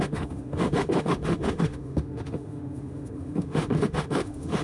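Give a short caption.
Coconut flesh scraped against the serrated metal blade of a wooden kudkuran coconut grater, in runs of quick rasping strokes with short pauses between them.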